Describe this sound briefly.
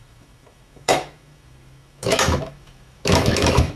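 Embroidery machine stitching: a few short bursts of stitches.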